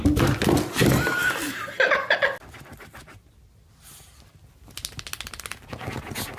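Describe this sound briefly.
A kitten tumbling against and into a cardboard box.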